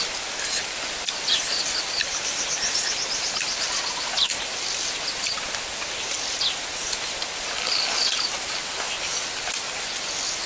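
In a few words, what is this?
birds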